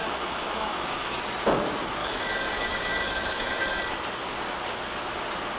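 Office sounds over the hiss of an old film soundtrack: a thump about two seconds in, then a telephone bell ringing steadily for about two seconds.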